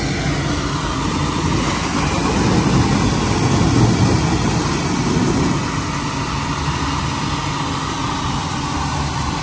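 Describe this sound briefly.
Open fire hydrant gushing, a steady rushing spray of water hitting the street.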